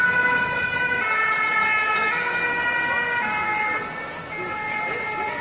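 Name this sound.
siren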